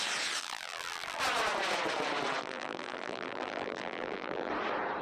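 Aerotech K560 high-power rocket motor firing at liftoff, a loud steady rush that starts abruptly. A falling sweep runs through it as the rocket climbs away, and it fades near the end.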